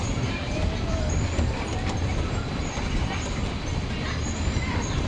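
Caterpillar fairground ride's cars running round their undulating circular track, heard from on board: a steady rumble and rattle.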